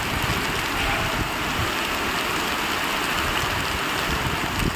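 Muddy floodwater torrent rushing steadily, a loud unbroken rush of water with an uneven low rumble underneath.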